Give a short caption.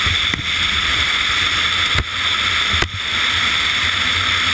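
A bobsleigh running at speed on an ice track: a steady, loud rush of wind and steel runners on ice, broken by about seven short knocks as the sled jolts.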